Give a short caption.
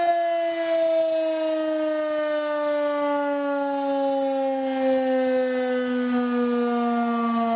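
Federal Signal Model 5 electromechanical warning siren sounding a steady tone during its test.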